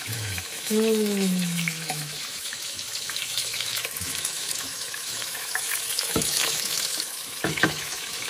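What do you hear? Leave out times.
Hot oil sizzling and crackling in a frying pan after chicken back pieces have been fried in it, with the burner just turned off. A few sharp clicks stand out.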